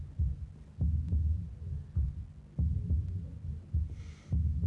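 Deep, slow thudding beats in a heartbeat-like rhythm, heavier beats paired with lighter ones, with a short hiss about four seconds in.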